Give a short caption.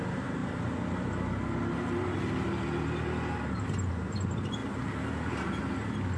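A CNG auto-rickshaw's engine running steadily as it drives along, heard from inside its cabin, with road and traffic noise; the engine note rises and falls a little with speed.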